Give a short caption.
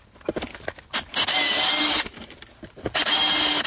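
Cordless drill drilling out rivets that hold a metal plate to a fiberglass boat seat base.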